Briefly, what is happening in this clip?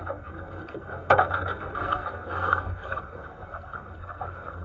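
Water rushing along and slapping against the hull of a 470 sailing dinghy under way, a steady wash with irregular splashes throughout.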